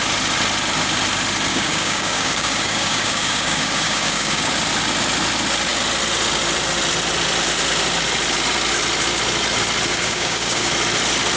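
Land Rover's engine running steadily with tyre and rattling cabin noise while driving along an unpaved sand track, heard from inside the cabin.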